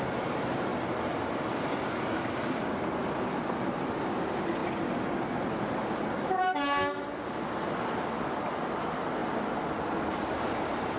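A Class 45 'Peak' diesel locomotive's Sulzer 12LDA28-B twelve-cylinder engine running steadily as it hauls a train past. About two thirds of the way through there is one short horn toot.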